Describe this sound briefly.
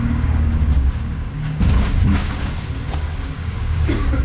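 A steady low rumble under scattered knocks and clatter of objects being handled at a workbench.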